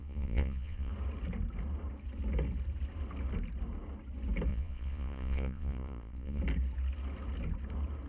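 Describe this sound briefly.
Quadruple scull being rowed at race pace.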